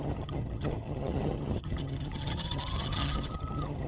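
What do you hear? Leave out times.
Mack Rides launched roller coaster train running at speed: heavy wind rushing over the mounted camera and the wheels rumbling on the steel track.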